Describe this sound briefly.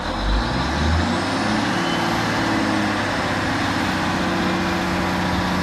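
Class 153 diesel railcar pulling away.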